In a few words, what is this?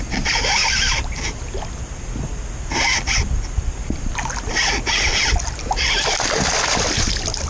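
fish splash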